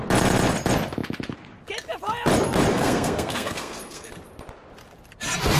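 Automatic gunfire from a film battle scene: several bursts of rapid shots with short lulls between them, and a louder burst near the end.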